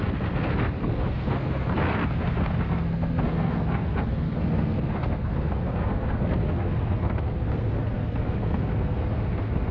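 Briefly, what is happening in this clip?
Ford Outlaw figure-8 race car heard from inside the cockpit: the engine runs loud and without a break, its pitch rising and falling with throttle, under heavy wind and road noise on the onboard microphone.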